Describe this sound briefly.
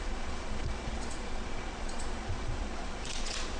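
Computer mouse clicks and keyboard key presses, scattered and sharp, some in quick pairs, over a steady low background hum.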